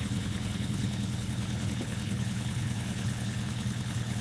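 Suzuki GSF1200 Bandit's inline-four engine idling steadily through an aftermarket Devil muffler.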